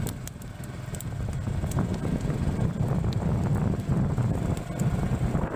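Burning sugarcane field: a steady low rumbling roar with scattered sharp crackles from the burning cane.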